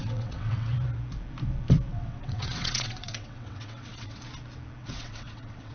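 Handling sounds at a card-breaking table: a sharp knock about two seconds in, then a short crinkle of a foil trading-card pack wrapper, over a steady low electrical hum.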